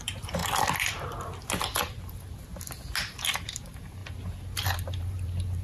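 Beeswax honeycomb being squished by gloved hands, giving a scatter of faint sticky crackles and squelches as the comb is crushed and the honey runs out.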